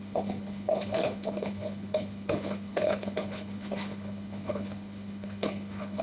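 A plastic fish food tub being handled and its snap-on lid worked at without thumbs: a run of small clicks, knocks and scrapes of plastic, busiest in the first half, then a few single clicks, over a steady low hum.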